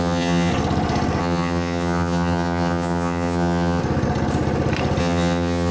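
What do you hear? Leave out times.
Harbor Freight Greyhound small engine driving a Yerf Dog go kart under way. It runs steadily for most of the stretch.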